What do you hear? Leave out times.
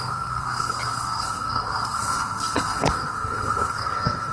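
Chorus of 17-year periodical cicadas (Brood II) droning steadily on one even pitch.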